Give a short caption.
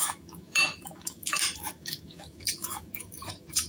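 Close-up chewing and wet mouth sounds of someone eating a creamy fruit salad of cherries, kiwi and diced fruit.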